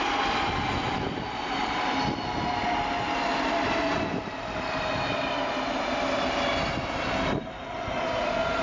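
A DB diesel locomotive hauling a rake of double-deck coaches, its engine running with a whine that slowly falls in pitch as it draws away, over rolling noise from the train.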